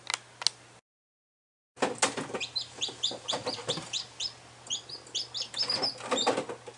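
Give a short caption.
Newly hatched chicks peeping rapidly and continuously in short, high chirps, with scattered clicks and taps among them.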